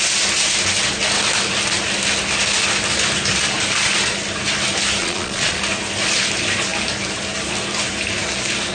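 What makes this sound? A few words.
aluminium foil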